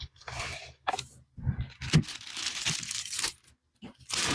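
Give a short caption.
Clear plastic wrapping crinkling and tearing as it is handled and pulled off, with clicks, rustles and scrapes of packaging being handled.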